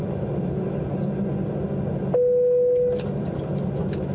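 Steady hum of an airliner cabin parked at the gate, its ventilation running. A little over two seconds in, a single loud steady tone sounds for just under a second and cuts off.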